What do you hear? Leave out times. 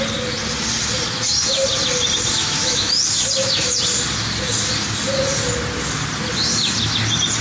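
Small birds chirping and twittering in several short runs of quick high notes, over a steady low background noise.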